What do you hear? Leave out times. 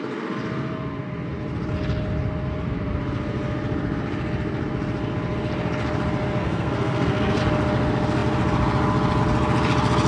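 Three diesel locomotives running coupled as light engines (4917, 4904 and CLP9) approaching, their engines running with a low, steady rumble that grows steadily louder as they draw near.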